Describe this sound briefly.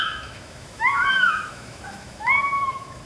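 Newborn British shorthair kittens mewing.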